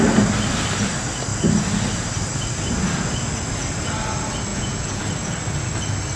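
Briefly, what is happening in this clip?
Steady high-pitched insect chorus.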